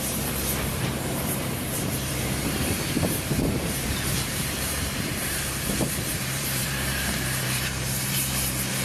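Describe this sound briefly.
Gas cutting torch hissing steadily as it cuts through a steel rail, over a steady low engine drone.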